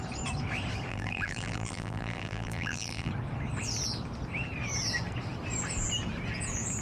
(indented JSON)
{
  "title": "Berlin, Treptow, allotment garden area - birds in bush",
  "date": "2011-10-09 15:05:00",
  "description": "berlin treptow, allotment garden area, birds in bush, city sounds",
  "latitude": "52.48",
  "longitude": "13.47",
  "altitude": "34",
  "timezone": "Europe/Berlin"
}